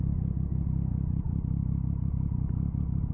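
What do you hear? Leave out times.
Motorcycle engine running as the bike rides along, with wind rumbling and crackling on the microphone.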